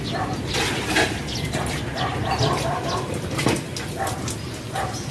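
Scattered knocks and clicks of a person moving through a concrete drainage culvert, with a sharper knock about a second in and another near four seconds in. A dog barks now and then in the background.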